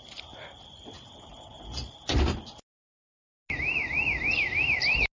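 Crickets chirping steadily, broken about two seconds in by a single loud thud like a door shutting. After a short silence comes a high wavering tone that rises and falls about three times a second for a second and a half, then it cuts off.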